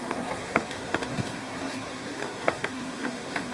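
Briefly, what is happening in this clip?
Chairlift ride.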